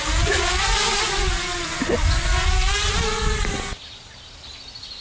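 Small motor vehicle engine running with a buzzing whine that rises and falls in pitch as engine speed changes, with wind rumbling on the microphone and a few knocks. It cuts off abruptly about three and a half seconds in.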